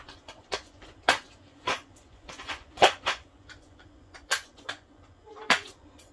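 Sharp clicks and knocks, about a dozen at irregular intervals, from play pen parts being handled: plastic connectors, metal poles and scissors.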